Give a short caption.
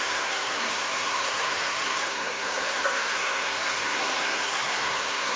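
Hair dryer running steadily, an even rushing noise with a faint steady whine.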